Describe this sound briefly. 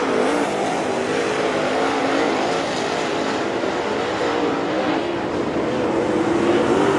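Dirt late model race cars' V8 engines running hard around a dirt oval, their pitch wavering up and down as they go through the turns.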